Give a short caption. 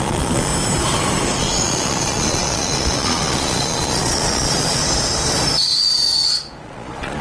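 Engine hoist lowering a heavy load on its hydraulic ram.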